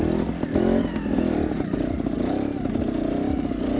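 Trials motorcycle engine running at low revs, its pitch wavering up and down as the rider feeds the throttle climbing a rocky hillside.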